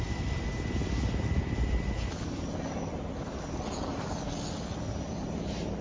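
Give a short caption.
Fire-scene sound over several cuts: engines running steadily under a rushing hiss from a fire hose spraying water.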